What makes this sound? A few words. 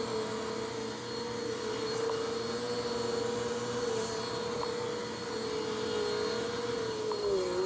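vacuum cleaner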